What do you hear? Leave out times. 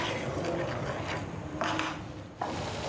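Spatula stirring and scraping thick chilli sauce in a kadhai.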